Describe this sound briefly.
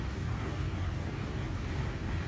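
Plasser & Theurer PM1000-URM track ballast renewal machine working: a steady, heavy low engine drone under a constant mechanical rumble from its conveyors and excavating gear.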